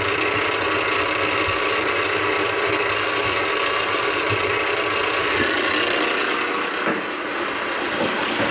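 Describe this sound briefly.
A motor-driven drain-cleaning machine runs steadily, rattling mechanically, with a few sharp knocks.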